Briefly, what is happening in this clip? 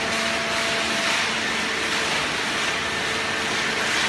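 Hydraulic cardboard baling press running: a steady machine hum, with several held tones over a broad noise, from its hydraulic drive.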